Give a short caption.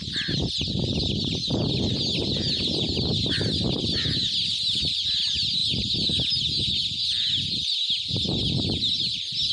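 A dense chorus of thousands of young chicks peeping: many short, high, falling chirps overlapping without a break. Irregular low rumbles run underneath.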